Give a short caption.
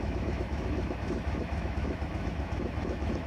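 Harley-Davidson Sportster Roadster's air-cooled V-twin idling steadily with a low, pulsing beat.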